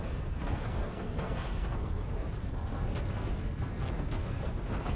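Mercury outboard motor running as an aluminium tinny moves across choppy water, with wind rumbling on the microphone.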